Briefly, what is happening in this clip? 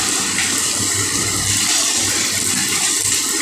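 Sweet wheat-flour and jaggery bhajiya batter deep-frying in hot oil in an aluminium kadai: a steady sizzle of bubbling oil as small dollops of batter are dropped in by hand.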